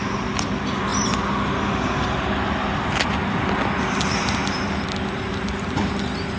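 Distant NR class diesel-electric locomotives of an approaching freight train, a steady low drone with a constant hum. A single sharp click comes about three seconds in.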